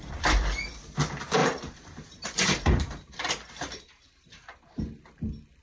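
Rustling, shuffling and knocking from someone moving about close to the phone, with a few heavy thuds. Near the end comes a run of soft, dull thumps about two a second.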